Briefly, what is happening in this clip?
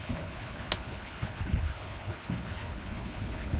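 Steady rain falling during a thunderstorm, with low thunder rumbles.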